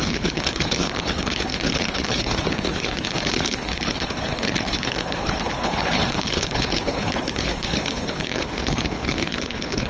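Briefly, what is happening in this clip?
Wind rushing over the microphone of a camera on a moving road bike, mixed with steady tyre and road noise and constant small crackles.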